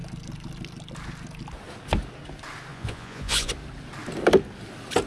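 Several knocks and clunks on an aluminium boat as a bow-mounted electric trolling motor is handled, after a low steady hum in the first two seconds.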